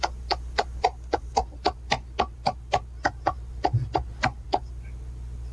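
One pair of hands clapping at a steady pace, about three to four claps a second, stopping about four and a half seconds in, over a steady low hum.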